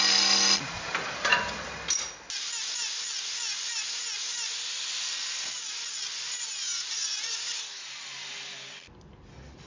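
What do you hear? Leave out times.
Wood lathe running while a hand-held turning tool cuts the spinning wooden goblet: a steady motor hum under a loud hissing scrape of shavings that starts and stops with each pass of the tool.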